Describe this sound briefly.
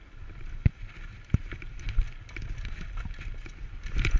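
Mountain bike ridden fast downhill on a dirt trail: tyres rolling and rumbling over the ground, with frequent sharp knocks and rattles from the bike as it bounces over bumps.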